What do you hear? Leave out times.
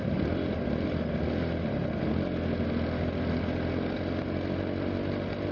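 Junior sprint car's engine at racing speed, recorded up close from a camera on the car. Its pitch rises and falls repeatedly as the throttle opens and closes.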